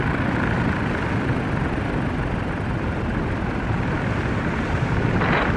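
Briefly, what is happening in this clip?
BushCaddy R80's MWfly B25L 150 hp engine and propeller running at low power under a steady rush of wind through the landing.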